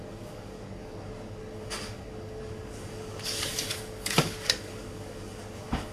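Wooden pastry tools handled on a granite worktop: a soft rustle, then two sharp knocks in quick succession as the lattice roller is set down, and a dull thump near the end as the rolling pin with its dough is taken up. A steady hum runs underneath.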